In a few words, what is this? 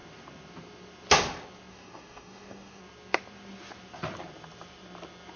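door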